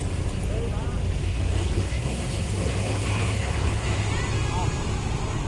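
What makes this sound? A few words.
bus engine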